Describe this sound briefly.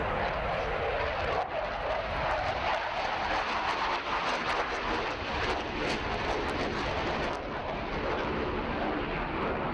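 Dassault Rafale fighter jet in flight overhead, its twin turbofan engines making a steady, dense rushing jet noise.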